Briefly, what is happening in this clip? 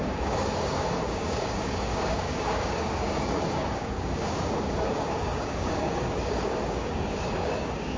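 Washington Metro Breda 3000-series railcar running along the track: a steady, loud rumble of wheels and running gear, with a faint high-pitched whine at times.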